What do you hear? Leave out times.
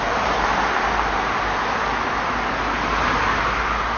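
Road traffic: a steady wash of cars on the road over a low rumble.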